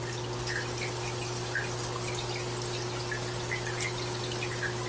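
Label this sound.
aquarium water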